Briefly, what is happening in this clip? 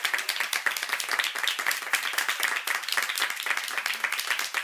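A small group of about ten people, adults and children, clapping their hands together in sustained applause, a dense stream of fast claps.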